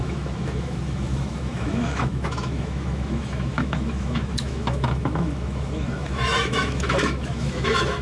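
Restaurant counter ambience: a steady low hum and background voices, with scattered sharp clinks and knocks of beer glasses and dishes.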